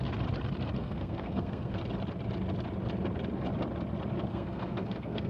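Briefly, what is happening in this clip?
Motor City Wash Works conveyor car wash heard from inside the car: a loud rush of spray and the slapping, rubbing cloth brushes and curtain strips sweeping over the windows and body.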